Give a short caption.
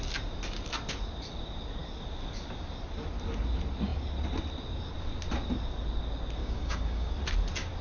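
A steady high insect trill on one pitch, with scattered sharp clicks and knocks from someone moving about close by.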